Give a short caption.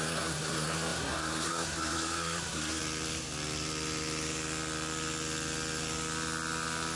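Vehicle engine running loud and being revved.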